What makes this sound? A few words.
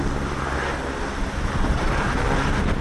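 helicopter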